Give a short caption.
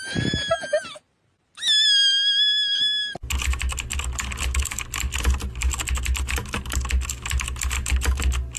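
Several separate cat meows.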